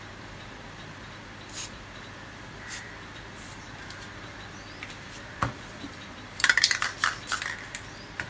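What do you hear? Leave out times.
Aerosol spray-paint cans being used and handled: a few short hisses of spray and metallic clicks and clinks from the cans.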